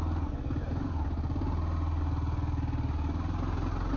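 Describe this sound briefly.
Yamaha MT-15's 155 cc single-cylinder engine running under load as the motorcycle climbs a dirt hill track, its note rising and falling a little with the throttle.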